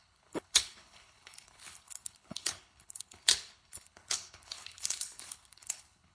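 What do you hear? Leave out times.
Clear slime loaded with foam beads, glitter and sequins being squeezed, stretched and poked by hand, giving irregular crackles and clicks.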